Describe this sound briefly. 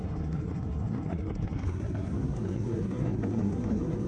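Gyrocopter engine and propeller running steadily in flight, with a steady low drone and wind rushing over the microphone.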